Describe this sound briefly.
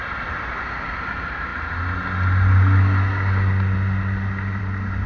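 A car driving past close by in the next lane.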